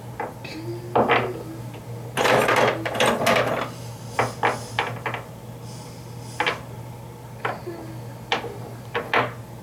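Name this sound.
knocks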